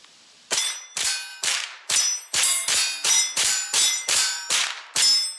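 Rapid fire from a Foxtrot Mike 9mm rifle: about fourteen shots, roughly two a second, starting about half a second in. Each shot is answered by the ring of steel targets being hit.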